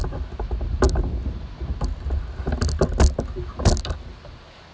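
Handling noise from a handheld phone: low wind rumble on the microphone and a handful of sharp, irregular clicks and knocks from the fishing rod and phone being moved about. The rumble dies down near the end.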